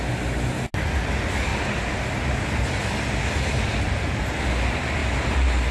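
Inside a lorry cab on the move: the diesel engine's steady low rumble with tyre and road noise. The sound drops out for an instant twice.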